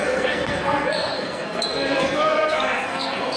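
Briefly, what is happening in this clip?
Gym crowd chatter echoing in a large hall during a basketball game, with a basketball bouncing on the wooden court and short knocks throughout.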